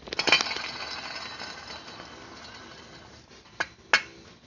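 SRT-4 wheel hub bearing spun by hand on the removed knuckle, grinding metal on metal with a ringing rattle that fades over about three seconds as the hub coasts down: the sound of a worn, failing hub bearing. Two sharp clicks come near the end.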